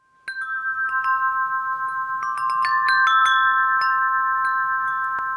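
Bright chime strikes, like a wind chime or glockenspiel, begin about half a second in and come faster around the middle, their ringing notes piling up into a sustained shimmering chord: an intro sound sting for a logo.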